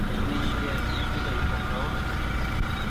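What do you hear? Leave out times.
A vehicle engine idling steadily, with quiet voices now and then.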